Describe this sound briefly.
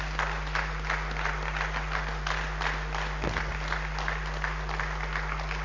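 Audience applauding: a steady round of many hands clapping, over a low steady electrical hum.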